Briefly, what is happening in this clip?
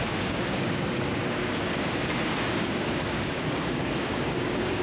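Steady rushing noise of a ferry's churning propeller wake and wind over the deck, with a faint steady hum underneath.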